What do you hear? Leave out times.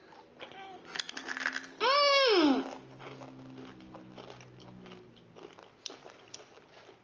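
Children crunching and chewing Doritos Dinamita rolled tortilla chips, a long run of short sharp crunches.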